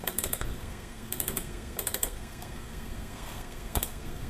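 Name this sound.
mouse click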